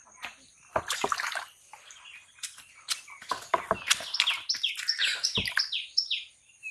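A caught fish flopping on bare dirt, landing with a few short dull thuds. In the second half a bird calls a quick run of short falling notes, about three a second.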